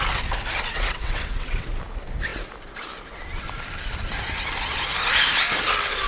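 Arrma Kraton EXB 1/8-scale RC monster truck running on 6S power over a dirt track: brushless motor whine and tyres churning dirt, dropping away about halfway through and building again near the end.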